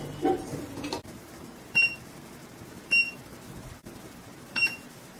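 Mechanic W08 mini spot welder firing weld pulses through its pen onto a nickel strip: three short high beeps, each with a click, about a second to a second and a half apart. A soft knock comes near the start.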